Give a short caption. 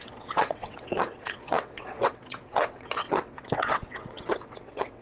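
A person biting and chewing kare-kare with its vegetables and beef, close to the microphone: a dense, irregular run of crunches and wet chewing clicks.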